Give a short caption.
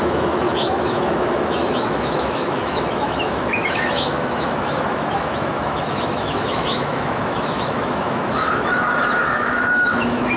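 Birds chirping and trilling in a dawn chorus: many quick, high calls overlapping throughout.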